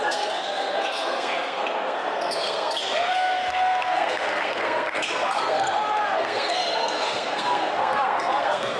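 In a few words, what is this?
basketball game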